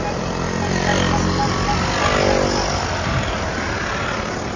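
Small two-stroke engines of VéloSoleX mopeds buzzing as the riders go past one after another, loudest about halfway through as one passes close.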